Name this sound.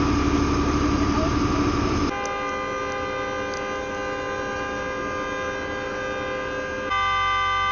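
car horn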